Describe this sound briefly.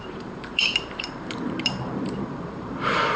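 Metal chopsticks clinking and scraping against a bowl while instant noodles are eaten, with short slurps and sips from the bowl in between.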